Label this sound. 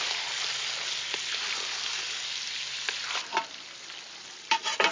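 frying food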